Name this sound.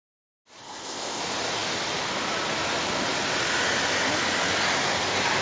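street traffic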